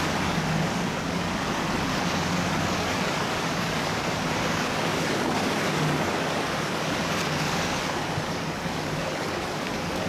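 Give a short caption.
Outboard-powered boats running at speed through choppy water: a low engine drone under a steady hiss of wind and rushing wake and spray.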